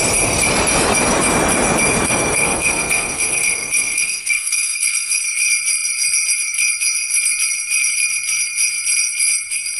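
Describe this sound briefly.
Sleigh bells jingling in a continuous, rapid, even shake with a bright high ring.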